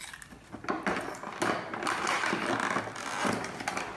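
A wrapper being opened and crinkled by hand, a lot being unwrapped for the drawing. It is an irregular run of crackles that starts about a second in and ends with one louder crackle.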